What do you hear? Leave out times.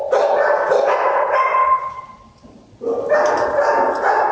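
Many shelter dogs barking at once, a loud continuous din of overlapping barks.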